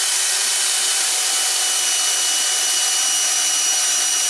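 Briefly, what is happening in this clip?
2x72 belt grinder running with a titanium knife handle and backspacer pressed against the belt, a steady grinding hiss as the backspacer is trimmed.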